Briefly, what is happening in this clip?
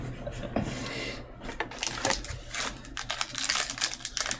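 Magic: The Gathering cards and booster-pack packaging being handled as a pack is opened.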